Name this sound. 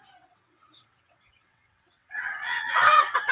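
chicken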